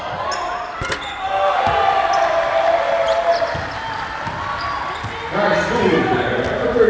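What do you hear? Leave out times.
A basketball being dribbled on a hardwood court during live play, with scattered voices calling out on the court.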